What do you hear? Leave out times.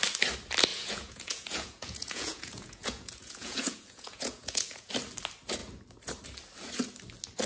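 Thick glossy slime mixed with clay being stretched, pulled apart and kneaded by hand, giving dense runs of small crackles and pops.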